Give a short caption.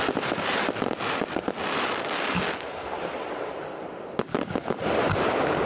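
Zena Turbofan fireworks cake firing its large-calibre shots in a fan, in repeated volleys of rapid shots with a rushing noise between volleys.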